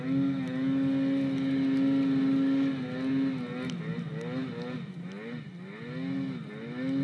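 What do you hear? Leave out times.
Polaris RMK snowmobile's two-stroke engine revving in repeated rising bursts and steady pulls as the sled ploughs through deep powder.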